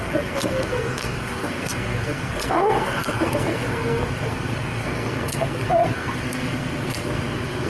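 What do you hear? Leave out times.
Fowl clucking.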